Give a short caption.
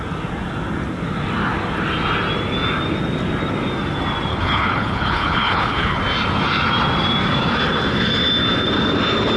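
McDonnell Douglas MD-87 jet with two rear-mounted Pratt & Whitney JT8D turbofans, landing. A high engine whine grows louder on approach and falls in pitch as the jet passes.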